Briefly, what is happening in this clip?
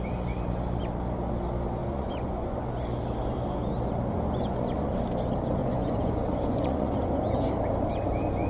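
Newly hatched bald eaglets peeping as they are fed.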